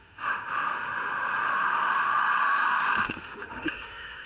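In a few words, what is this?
zip line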